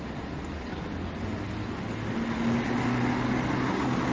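Street traffic: a motor vehicle's engine hum comes in about halfway through and grows louder over the steady noise of the road.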